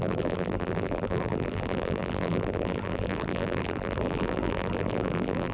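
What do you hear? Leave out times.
Steady wind buffeting the microphone over the wash of choppy harbour water, a low rumbling hiss.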